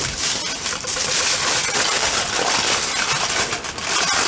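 Aluminium foil crinkling continuously as hands fold and press it around a sandwich.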